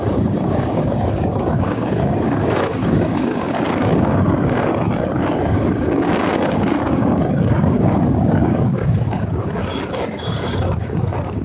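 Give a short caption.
Motorcycle riding at speed: wind buffeting the phone's microphone over the engine and tyre noise, a steady rushing noise that swells and dips.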